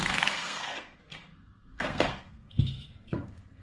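Impact wrench rattling in a burst of about a second, breaking loose a rusted drive-shaft bolt at the differential. A few sharp metallic knocks follow over the next two seconds.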